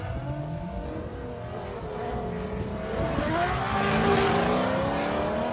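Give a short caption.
Drift cars sliding in tandem: engines revving up and down repeatedly as the drivers work the throttle, with tyre squeal.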